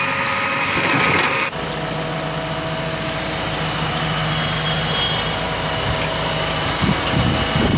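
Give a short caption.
JCB backhoe loader's diesel engine running under load, its note wavering, as the backhoe bucket pushes into a bamboo clump.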